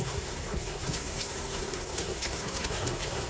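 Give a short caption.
Fishing boat's engine idling steadily, with a few sharp knocks on the deck as the netted amberjack is brought aboard.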